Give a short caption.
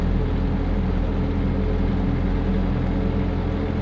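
Landini Powerfarm 95 tractor's diesel engine running steadily under way, heard from inside the cab as a low rumble.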